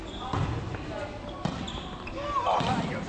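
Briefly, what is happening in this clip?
A volleyball rally in a large gym: sharp knocks of the ball being struck and landing on the hardwood court, coming irregularly throughout, with players' shouts and calls in between.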